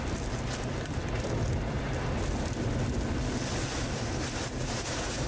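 Flash-flood torrent of muddy river water rushing, a loud, steady noise with a heavy low rumble.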